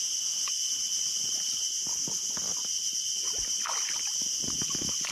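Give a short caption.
Steady high-pitched chorus of insects, crickets or cicadas, with scattered short clicks and knocks of a landing net and fishing gear being handled in an inflatable boat.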